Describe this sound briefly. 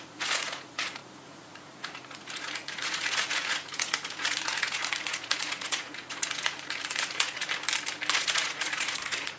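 Parchment paper crinkling and rustling in irregular bursts as butter wrapped in it is folded and rolled flat with a rolling pin, shaping the butter block for laminated Danish pastry dough.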